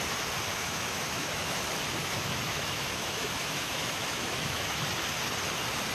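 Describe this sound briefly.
A small waterfall with water rushing and cascading over rock slabs.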